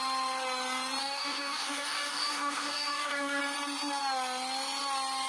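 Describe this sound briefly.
Hand-held electric trim router running as it cuts a carved pattern into a wooden panel, its high motor whine dipping and wavering in pitch as the bit is loaded.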